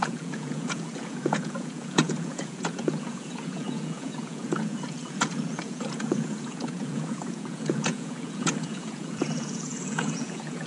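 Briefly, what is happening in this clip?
Native Manta Ray 12 Propel pedal-drive kayak under way on a river: water washing along the hull over a steady low churn.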